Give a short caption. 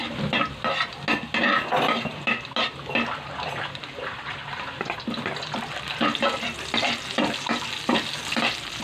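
Metal spatula repeatedly scraping and clacking against a steel wok as chopped garlic and onions sauté in hot oil, with a steady sizzle underneath.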